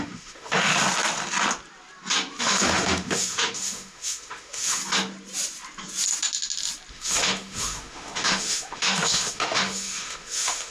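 A string of irregular sharp clinks and knocks, like hard household objects being handled.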